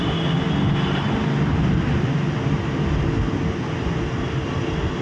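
Steady low rumble and hum of background noise, with a faint high tone for about a second and a half near the start and no distinct knocks or events.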